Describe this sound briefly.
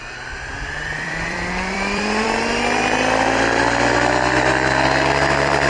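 Electric RC helicopter spooling up.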